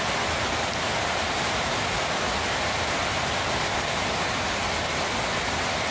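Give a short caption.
Heavy rain falling steadily.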